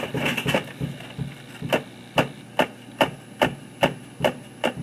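Buttons on a handheld MTH model-train remote clicking: a quick flurry of clicks at first, then single sharp clicks at an even pace of about two and a half a second.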